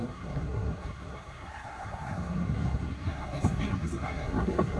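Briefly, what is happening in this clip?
Auto-rickshaw engine running steadily under way, heard from inside the cab with road and ride noise.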